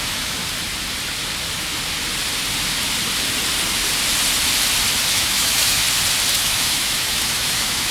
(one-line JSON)
{"title": "počerady Česká republika - rakosí ve větru", "date": "2016-12-02 13:31:00", "latitude": "50.42", "longitude": "13.66", "altitude": "250", "timezone": "Europe/Prague"}